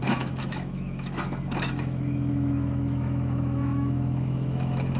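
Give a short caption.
Hitachi ZX33U mini excavator's diesel engine running steadily while digging.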